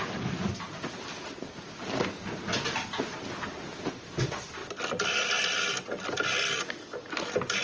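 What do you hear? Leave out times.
Cloth being handled with light rustles and knocks.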